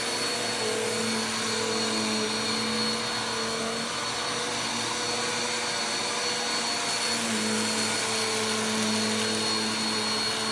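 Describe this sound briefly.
Corded upright vacuum cleaner running over carpet: a steady motor whine over a hiss of suction.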